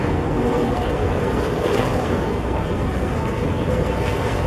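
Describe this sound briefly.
Low steady engine hum of a passing ship over water washing and wind buffeting the microphone.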